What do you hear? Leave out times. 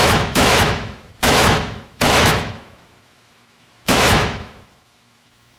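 Pistol shots at an indoor shooting range: about six single shots in an uneven rhythm, each with a short ringing echo.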